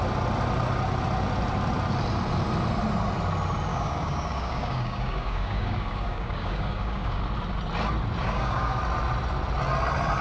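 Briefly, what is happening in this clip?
Kirovets K-700 tractor's diesel engine running steadily while driving, with its newly fitted turbocharger giving a high whistle that falls, rises again.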